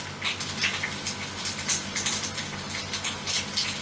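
Tea bag dunked up and down in a mug of hot tea: small irregular splashes and drips, over a low steady hum.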